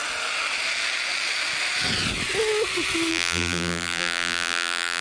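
Zip-line trolley pulley running fast along the steel cable, a steady whirring hiss whose pitch falls once about two seconds in, with wind buffeting the microphone.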